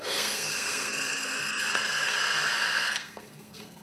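A long drag on a top-airflow sub-ohm vape tank: a steady hiss of air pulled through the tank's airflow and coil for about three seconds, then stopping.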